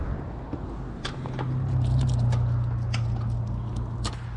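A road vehicle passing on the highway: a low hum that swells and slowly fades, with sharp clicks and crunches of boots on gravel and on a corrugated plastic culvert pipe.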